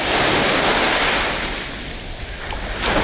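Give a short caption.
Small sea waves washing onto a sandy shore.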